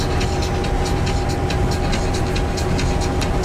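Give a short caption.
Steady engine drone and road rumble inside a large vehicle's cab at motorway speed, with a constant whine over the rumble and faint rapid clicking rattles.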